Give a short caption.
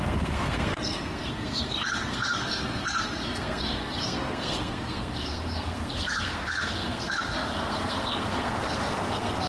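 Birds chirping busily.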